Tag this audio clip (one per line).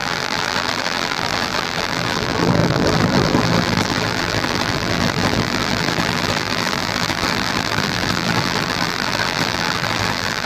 field-recording
thunderstorm
lightning
rain
thunder
weather
rainstorm
wind
nature